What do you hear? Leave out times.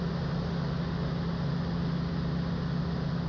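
Van's RV-12's Rotax four-cylinder engine and propeller running steadily, heard from inside the cockpit.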